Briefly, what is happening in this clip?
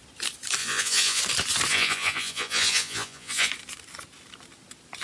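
A square sheet of printed origami paper being folded and creased by hand: scattered rustling and crinkling of the paper with small sharp ticks as the folds are pressed flat.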